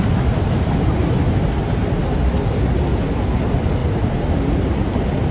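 Steady low rumbling noise of an airport terminal while riding a moving walkway.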